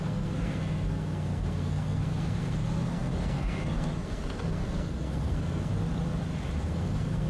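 Range Rover Sport engine running steadily under load while its wheels spin in loose sand on a hill climb.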